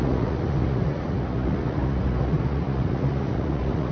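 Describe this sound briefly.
Steady low rumble and hum of an underground railway station platform, with no train arriving or leaving; it holds level with no changes.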